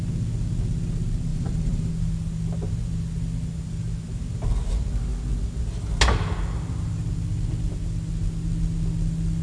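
Vintage Flohr traction elevator running with a steady low hum and rumble, with one sharp clunk about five and a half seconds in and a few lighter ticks before it.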